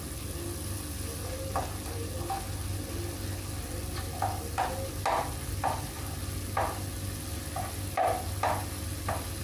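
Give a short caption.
A black spatula stirring chopped broccoli in a nonstick pan.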